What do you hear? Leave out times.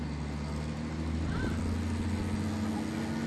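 The Cummins ISC diesel of a NovaBus RTS transit bus, heard from on board, idling at a stop.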